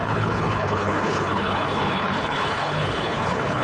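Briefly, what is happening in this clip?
Busy city road traffic: engines running and tyre noise.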